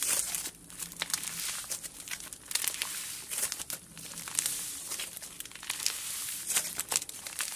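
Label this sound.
slime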